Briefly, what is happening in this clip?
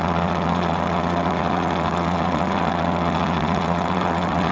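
Allis-Chalmers WD45's six-cylinder diesel engine heard from the tractor seat.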